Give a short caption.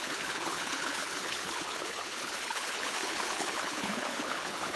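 Shallow, muddy stream running over stones and earth: a steady rush and trickle of water.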